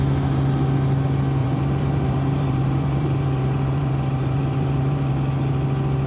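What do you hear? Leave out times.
Steady drone of a Robinson R44 Raven II helicopter's Lycoming IO-540 engine and rotors, heard from inside the cabin.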